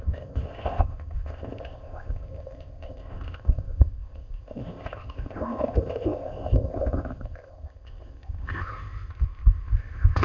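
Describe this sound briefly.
Underwater sound picked up by an action camera in a river.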